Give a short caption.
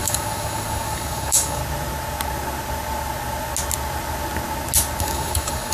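Lock pick and tension wrench working the six pin tumblers of an American 2500 puck lock: sharp metallic clicks that come singly or in quick little clusters at uneven intervals.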